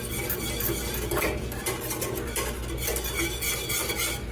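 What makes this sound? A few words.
whisk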